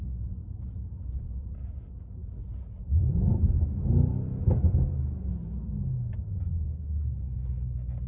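Mercedes-AMG GLE 63 S twin-turbo V8 idling with a low rumble, then revved in neutral about two and a half seconds in: a few quick blips, the pitch rising and falling each time, before it drops back to idle. Heard from inside the cabin.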